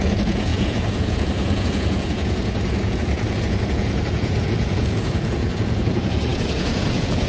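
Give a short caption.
Automatic car wash heard from inside the car's cabin: water jets spraying against the rear window and body over a steady machinery rumble.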